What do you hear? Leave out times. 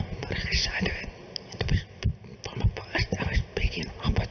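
A man deliberately speaking without voice into a microphone.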